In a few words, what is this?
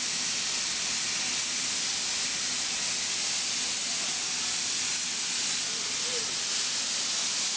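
steam locomotive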